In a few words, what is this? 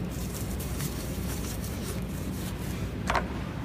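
tissue wipe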